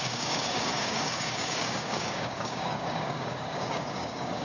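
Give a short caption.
Low-floor Combino tram rolling past on street rails, with a steady rolling noise and a faint high squeal from the wheels.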